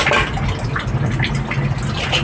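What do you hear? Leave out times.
Tap water running into a bowl of green mussels in a sink as they are rinsed by hand.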